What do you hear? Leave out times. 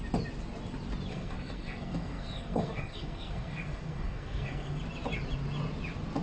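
Chickens clucking and small birds chirping in the background, with a few light clicks from hand work on the plastic drum.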